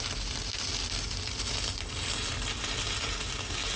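Chicken curry sizzling and crackling in a frying pan as water is poured in from a glass jug, with a steady hiss and scattered sharp pops.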